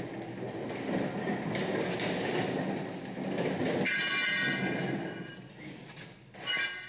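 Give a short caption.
Metal being handled in a welding shop.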